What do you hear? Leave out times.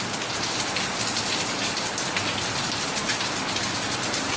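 Steady rain falling, a dense even hiss flecked with many small drop ticks.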